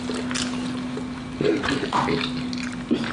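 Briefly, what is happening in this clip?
Fried chicken being chewed close to the microphone: scattered wet mouth clicks and smacks, over a faint steady low hum.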